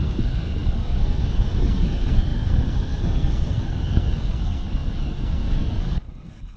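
Rushing airflow on the onboard camera's microphone of a Turnigy Rogue RC glider in flight, with a faint steady high whine. The rushing drops away abruptly near the end.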